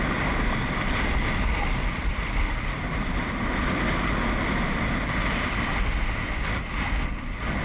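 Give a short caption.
Wind rushing over an action camera's microphone, mixed with the hiss and scrape of sliding on packed snow during a downhill run.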